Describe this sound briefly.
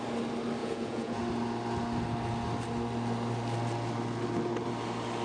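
Electric push lawn mower's motor running steadily as it cuts grass, a motor hum with several steady tones over the rush of the blade.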